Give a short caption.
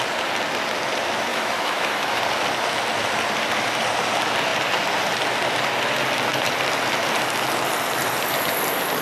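HO-scale model freight train of covered hoppers rolling past on the track, a steady rumble and rattle of small metal wheels on the rails.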